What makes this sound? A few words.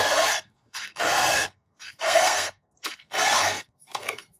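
file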